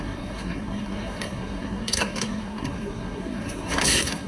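Kick-starting a 2006 Yamaha YZ450F single-cylinder four-stroke dirt bike: a few faint clicks of the kick lever, then one hard kick near the end as the engine turns over with a single loud burst. It almost fires but does not catch. A steady low hum runs underneath.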